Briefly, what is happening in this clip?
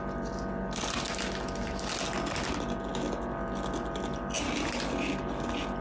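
Chewing and crunching of Doritos 3D Crunch corn snacks, with crinkles from the foil chip bag: scattered short crunches and rustles over a faint steady hum.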